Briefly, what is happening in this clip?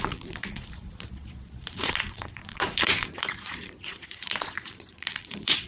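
Thick pink slime with crumbled eyeshadow mixed in, squeezed, stretched and folded by hand, giving dense, irregular sticky crackles and pops.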